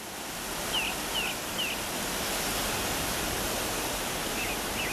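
Forest ambience fading in: a steady rushing noise, with a small bird chirping three quick times about a second in and a few more times near the end.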